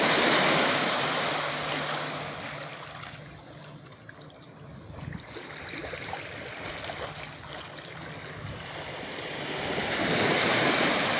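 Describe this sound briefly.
Small sea waves washing in on the shore.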